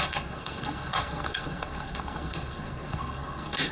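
Irregular sharp clicks and taps as hands work on the opened plastic body of a keyboard, removing small screws: a quick cluster at the start, a few scattered ones, and a loud click near the end.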